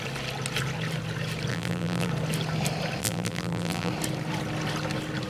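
Steady low hum of a boat's motor, with a few faint ticks over it.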